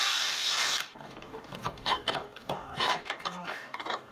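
Ratchet wrench clicking rapidly as a bolt is run out, stopping about a second in; then scattered light metallic clinks and knocks of the tool and loosened parts.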